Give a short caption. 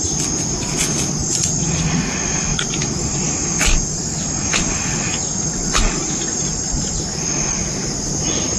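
Steady high-pitched drone of insects in dense undergrowth, with scattered sharp clicks and knocks close by.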